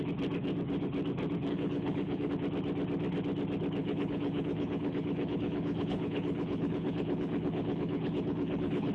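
1989 Jeep Grand Wagoneer's AMC 360 V8 idling steadily just after a cold start, heard from inside the cab. It is really loud, with a fast, even pulsing, because the driver's-side exhaust manifold is off and that bank exhausts straight out of the open head ports.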